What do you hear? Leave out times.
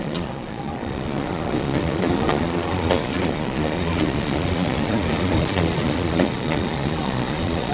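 Train arriving at a station platform: a steady rumble of wheels on the rails.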